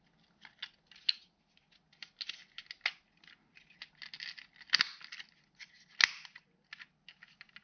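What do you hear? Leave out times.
Hands working on a car window switch panel: irregular sharp clicks, snaps and light scraping of small hard parts.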